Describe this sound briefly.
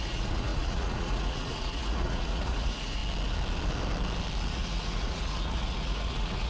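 Helicopter flying close by: loud, steady turbine and rotor noise with a deep hum underneath and a high whine on top.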